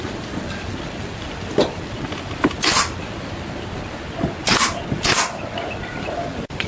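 Five sharp, separate strikes of woodworking work on a wooden basket. The two loudest come about half a second apart a little past the middle.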